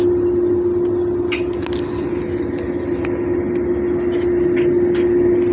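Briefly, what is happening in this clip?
Steady mechanical drone with one constant mid-low tone over a low rumble, unchanging throughout, with faint scattered clicks and taps.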